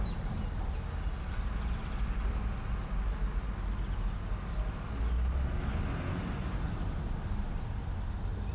all the mornings of the ... - mar 19 2013 tue